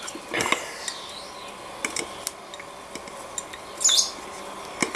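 Caper berries being pressed down by hand in a glass jar: scattered light knocks and clinks of glass, the brightest clink about four seconds in.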